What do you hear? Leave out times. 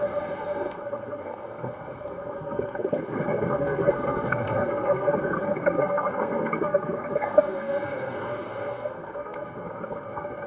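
Underwater sound of a scuba diver breathing through a regulator.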